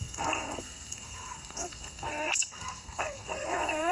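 Young otter giving high, whining squeals while feeding on raw fish, in several runs with wavering pitch; one call about two and a half seconds in sweeps sharply upward and is the loudest.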